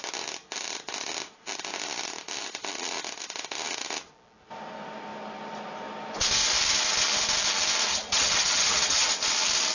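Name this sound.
welder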